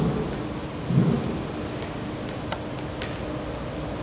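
Two dull, low thumps about a second apart, then two light clicks, as playing pieces are handled on a tabletop board game.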